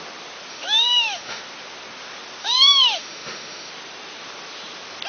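Kitten meowing three times, about two seconds apart: high mews that each rise and then fall in pitch.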